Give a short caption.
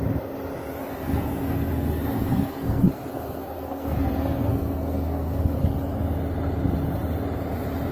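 Bobcat compact track loader's diesel engine running steadily at working revs with a constant hum.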